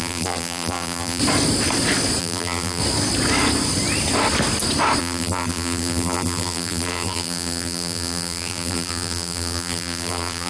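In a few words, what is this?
dog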